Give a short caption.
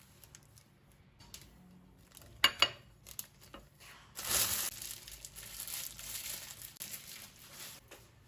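Plastic bread bag crinkling and rustling as a slice of sliced bread is taken out, with a few sharp knocks.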